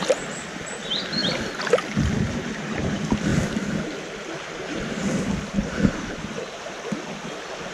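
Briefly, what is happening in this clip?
Running river water with wind buffeting the microphone, scattered low knocks, and a few short high chirps.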